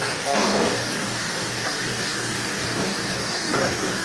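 Steady hum and hiss of restaurant dish-room machinery, with a few brief clatters of dishes and a rack, the loudest near the end.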